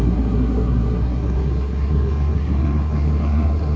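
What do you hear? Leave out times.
Cabin noise of a Bombardier CRJ-900 regional jet in descent: the steady rush of airflow and the rear-mounted jet engines.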